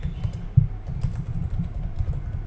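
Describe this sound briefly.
Typing on a computer keyboard: a continuous run of quick key clicks as a line of text is typed out.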